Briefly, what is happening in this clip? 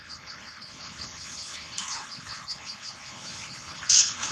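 Steady fast-pulsing, high-pitched insect trill.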